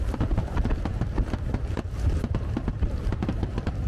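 Aerial fireworks shells bursting in quick succession, a dense run of sharp bangs and crackles over a low rumble.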